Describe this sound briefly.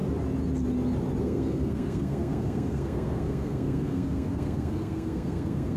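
A steady engine drone in the background, low and continuous, its hum fading and returning several times.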